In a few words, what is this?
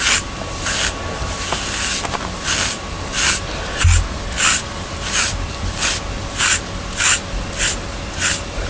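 pet brush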